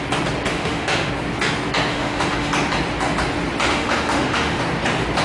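Chalk writing on a blackboard: a quick, irregular run of tapping and scratching strokes, about four a second, as characters are written.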